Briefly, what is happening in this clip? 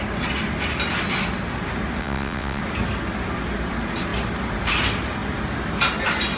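Quayside background noise.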